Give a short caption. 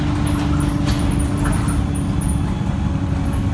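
KMB bus engine and drivetrain running under way with a steady pitched drone that rises and falls in pitch a few times as the bus changes speed. Scattered rattles and knocks come from the bus body.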